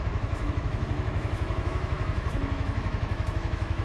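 Honda CBR300R's single-cylinder engine idling with a steady, rapid, even pulse. It runs a little loud, on a crankshaft that has failed.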